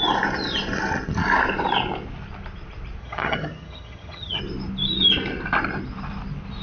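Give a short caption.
Birds chirping, many short falling calls repeated throughout, over a steady low hum.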